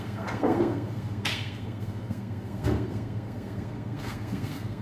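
Steady low hum of restaurant-kitchen equipment, with three short knocks and clatters in the first three seconds as a baking tray is handled.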